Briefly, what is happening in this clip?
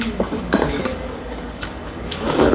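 Metal spoon clinking against a stainless steel bowl several times as soup broth is scooped, with slurping as the hot broth is sipped off the spoon.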